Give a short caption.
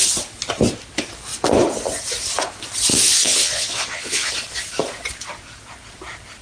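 Large cardboard floor-puzzle pieces being slid, shuffled and set down on a wooden floor.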